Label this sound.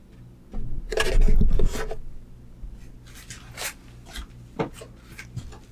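rustling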